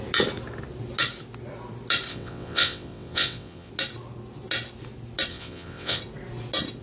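Kitchen knife slicing sausage into small pieces on a plate: a sharp tap of the blade on the plate about every two-thirds of a second, about eleven in all.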